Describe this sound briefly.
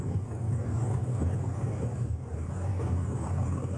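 Steady low road rumble heard from inside a moving car's cabin: engine and tyre noise.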